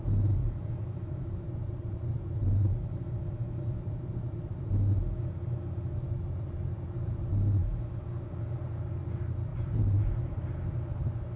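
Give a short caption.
A steady low rumble with a faint hum.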